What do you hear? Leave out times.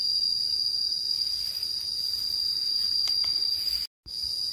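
A steady, high-pitched insect chorus drones without a break.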